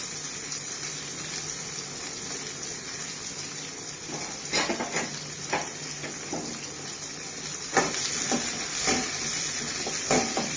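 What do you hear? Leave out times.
Spices crackling in a little hot oil in an aluminium kadai.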